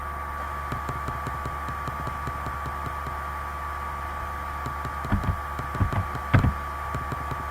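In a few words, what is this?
computer keyboard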